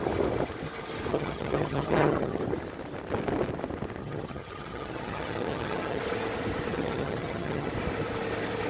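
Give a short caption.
Erme RE2 garlic harvester running steadily while lifting garlic.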